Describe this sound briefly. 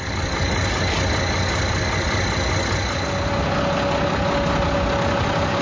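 Close-up of a Ford/New Holland 40-series tractor's diesel engine running steadily, a low rumble with a thin steady whine on top.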